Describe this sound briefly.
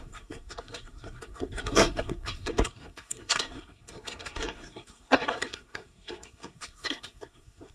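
Close-miked crisp crunching and snapping of fresh raw red chili peppers being chewed and broken apart by hand, with scattered sharp cracks.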